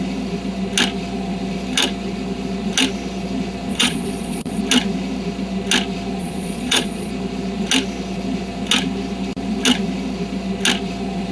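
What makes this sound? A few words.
clock tick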